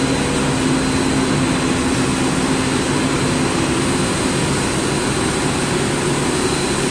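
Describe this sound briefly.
HIPS refrigerator-sheet extrusion line running: a steady mechanical drone with a constant low hum and faint high whines.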